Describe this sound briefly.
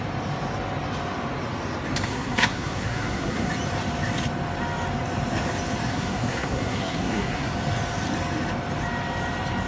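Kasu laser cutting machine running.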